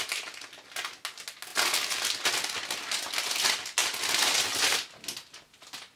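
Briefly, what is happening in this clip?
Thin plastic packaging sleeve crinkling and rustling as a laptop skin is handled and slid out of it, in quick irregular crackles.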